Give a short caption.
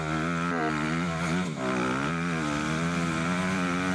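Small high-revving engines racing, their pitch rising and falling over and over as they rev, brake and accelerate, fading briefly a few times.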